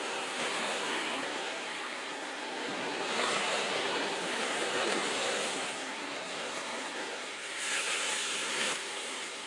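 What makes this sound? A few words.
sea waves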